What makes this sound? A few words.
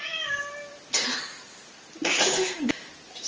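meow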